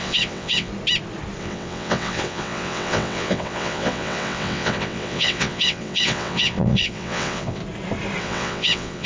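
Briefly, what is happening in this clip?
Male Gunnison's prairie dog giving a mating call.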